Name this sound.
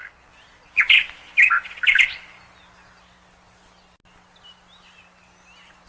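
bird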